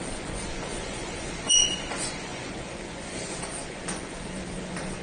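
Chalk scratching on a blackboard as words are written, with one short high squeak of the chalk about one and a half seconds in.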